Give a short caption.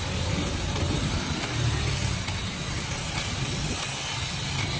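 Kutan cordless 2-in-1 mini shrub trimmer running, its short shear blade cutting through the leaves of a shrub, over a steady hiss and a low rumble that swells and fades.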